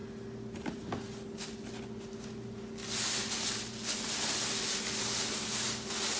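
Rustling of clothes being handled, quiet at first with a couple of soft clicks about half a second in, then louder and uneven from about two and a half seconds in as the next garment is reached for and pulled out. A faint steady hum lies underneath.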